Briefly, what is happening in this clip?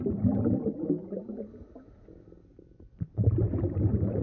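Scuba diver's regulator exhalations underwater.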